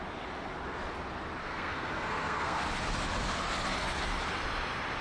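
Steady rushing rumble of a passing vehicle, growing louder about one and a half to two and a half seconds in.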